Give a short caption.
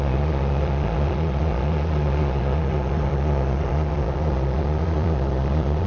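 Cessna 172 SP's four-cylinder Lycoming engine and propeller droning steadily in level cruise flight, heard inside the cabin.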